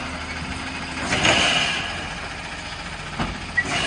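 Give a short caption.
Automated side-loader garbage truck's diesel engine running steadily, broken by repeated air-brake hisses and clanks as its arm lifts and tips the bins.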